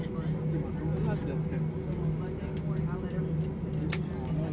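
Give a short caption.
Airbus A320 cabin noise while taxiing in after landing: a steady low hum from the engines at idle, with passengers talking in the background.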